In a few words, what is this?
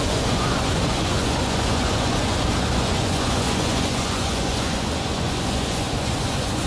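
background noise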